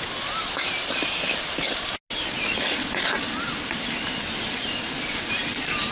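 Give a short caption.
Outdoor woodland ambience with a steady high hiss and several short bird chirps that rise and fall in pitch.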